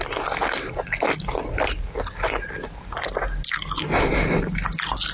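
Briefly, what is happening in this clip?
Close-miked chewing of garlic fried chicken: a dense run of sharp crunchy clicks and wet mouth sounds.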